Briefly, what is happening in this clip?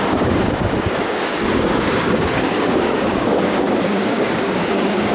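Sea waves breaking and washing over the boulders of a rocky shoreline, rising and falling in slow surges, with wind buffeting the microphone.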